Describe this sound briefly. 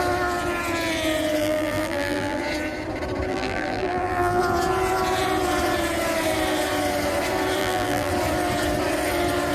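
High-revving racing motorcycle engines run without a break as several bikes pass in turn. The pitch slides down and climbs again as each one goes by.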